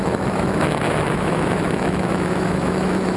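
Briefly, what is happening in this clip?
450-size quadcopter in flight heard from on board.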